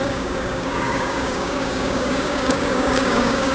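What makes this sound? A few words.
honey bees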